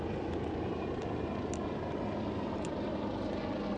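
Coastguard helicopter flying over: a steady, loud drone of engine and rotor, with a low humming tone joining about two seconds in.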